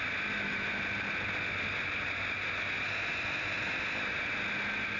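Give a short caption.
Engine of a caged champ racing kart running hard at race pace.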